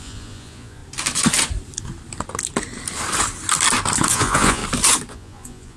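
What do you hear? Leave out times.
Clear plastic trays of a colored-pencil set being handled and turned: plastic crinkling and clicking in four short bursts with quiet gaps between.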